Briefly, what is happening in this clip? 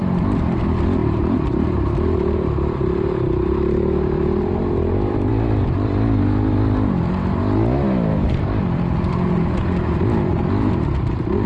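Dirt bike engine revving hard and easing off again and again, its pitch climbing and dropping through the gears as it is ridden around a motocross track.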